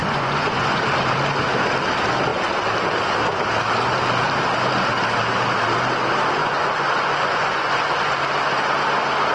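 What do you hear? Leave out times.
Heavy truck's engine running as it drives through a river, over the steady rushing noise of the flowing water.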